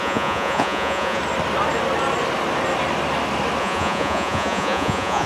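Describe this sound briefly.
Steady outdoor background noise with indistinct distant voices, with no clear separate events standing out.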